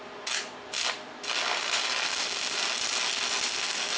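Stick-welding arc from a flux-coated steel electrode scratch-started on steel plate: two brief sputters as the arc catches and drops out, then about a second and a half in the arc takes hold and runs with a steady, loud hiss.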